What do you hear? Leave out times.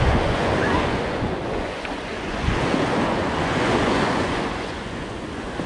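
Small waves breaking and washing up onto a sandy beach.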